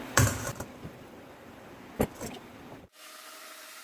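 Light clicks and taps of a metal spoon against a small wire-mesh sieve while sifting the flour mix, two sharper taps about two seconds apart and a few faint ticks between them.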